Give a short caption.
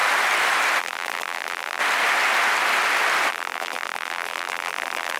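A large audience applauding steadily.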